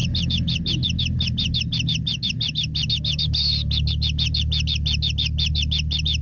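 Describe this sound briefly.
Kingfisher nestlings churring.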